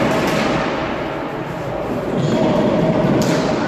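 Floorball game in a large echoing sports hall: players calling out, with scattered sharp clacks of sticks striking the plastic ball and the floor.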